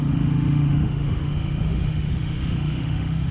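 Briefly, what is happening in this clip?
A motor vehicle's engine running steadily throughout, with a low even drone.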